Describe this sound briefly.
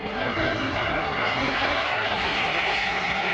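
Two drift cars in a tandem run, their engines revving up and down while the rear tyres squeal against the asphalt in a continuous screech.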